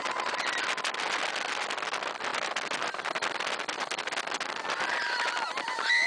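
Rushing wind buffeting the microphone as the open-top Test Track ride vehicle races around its outdoor high-speed loop, with riders screaming in the last couple of seconds.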